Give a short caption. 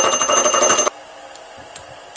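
Bench milling machine running with its gear cutter spinning.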